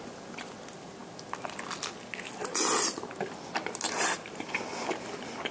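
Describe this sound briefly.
Close-miked biting and chewing of crispy Korean fried chicken. The crust gives sharp, loud crunches in irregular clusters, with quieter chewing in between.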